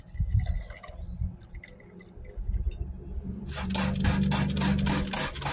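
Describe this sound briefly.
Thick, muddy slurry of precipitated gold pouring from a plastic bucket into a glass beaker, dripping and splattering.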